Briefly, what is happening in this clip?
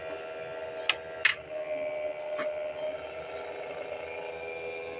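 Metal spoon scraping through a thick, sticky mixture in a metal wok.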